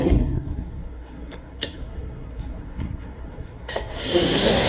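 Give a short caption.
Pressure washer wand spraying water at a zero-turn mower's tyres and deck, a steady hiss.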